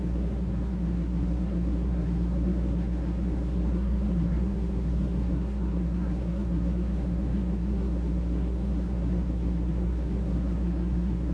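Steady electrical mains hum, a low buzz with a faint hiss over it, unchanging throughout.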